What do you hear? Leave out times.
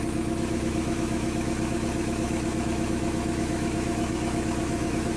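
Cold start of a 2017 Porsche 718 Cayman's turbocharged flat-four engine.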